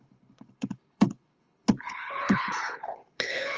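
A few sharp computer key clicks while PowerPoint slides are skipped forward. They are followed by about a second of rushing noise, and another short rush just before the end.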